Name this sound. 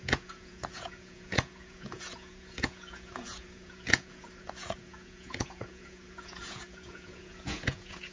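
trading cards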